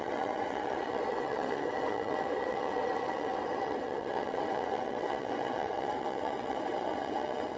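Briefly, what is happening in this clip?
MSR DragonFly pressurised liquid-fuel stove burning steadily under a boiling pot, a constant even rushing noise with a faint steady hum in it.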